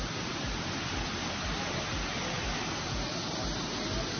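Steady rush of a waterfall, an even wash of water noise.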